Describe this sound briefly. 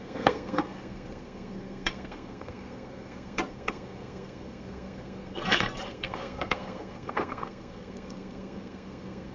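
Open-end wrench clicking and clinking against the nut and metal parts of a DeWalt 788 scroll saw's motor crank and connecting rod as the screw there is turned. The light metallic clicks are scattered.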